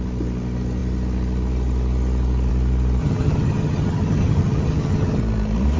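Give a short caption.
GMC bucket truck's gasoline engine running steadily.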